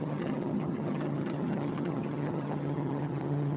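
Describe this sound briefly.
Road noise inside a moving car's cabin at highway speed.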